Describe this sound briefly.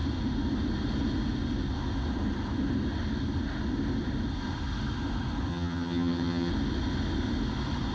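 Wind rush and engine and road noise from a police motorcycle riding at speed.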